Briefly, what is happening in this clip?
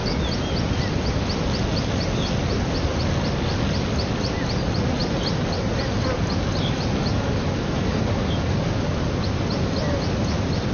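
Outdoor nature ambience.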